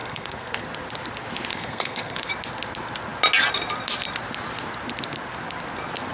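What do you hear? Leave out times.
A wood fire crackling and popping under a grill.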